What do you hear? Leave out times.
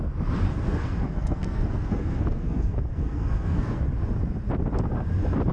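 Wind buffeting the microphone on a moving Yamaha Cygnus 125 scooter, a steady low roar with the single-cylinder scooter's running mixed underneath.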